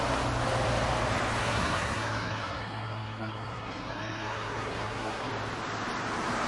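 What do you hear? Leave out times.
Steady road and engine noise heard from inside a moving vehicle at highway speed: a constant low hum under a wash of tyre and wind noise.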